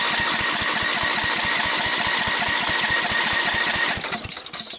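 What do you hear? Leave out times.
Briggs & Stratton riding-mower engine cranked by its starter, catching after a moment and revving up.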